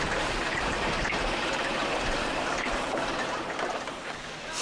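A classic truck's diesel engine running with a low rumble that dies down about four seconds in, then a short, sharp hiss of air from its brakes near the end.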